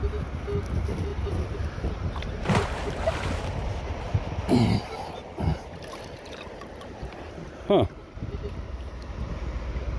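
Water splashing and sloshing as a hand reaches into shallow canal water and lifts out a heavy metal object, with the loudest burst of splashing about three seconds in.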